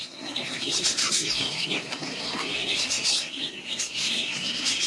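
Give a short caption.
Budgerigars squawking and chattering almost without pause, harsh raspy calls broken by a few short gaps.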